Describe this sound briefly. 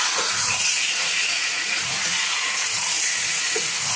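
Chicken and potato curry sizzling steadily in a kadai as a spatula stirs through it, a constant frying hiss with a couple of faint scrapes from the spatula.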